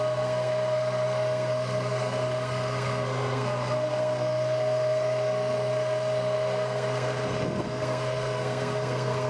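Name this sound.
digger truck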